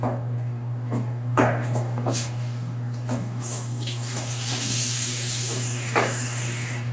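Water running from a kitchen tap for about three seconds, starting about three and a half seconds in, over a steady low hum. A few light knocks come earlier, from fruit being handled on a cutting board.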